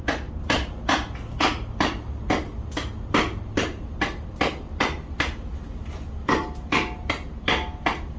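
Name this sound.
ice chipping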